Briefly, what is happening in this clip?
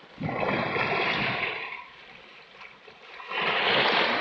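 Small sea waves washing in over shoreline rocks: two surges of rushing, splashing water.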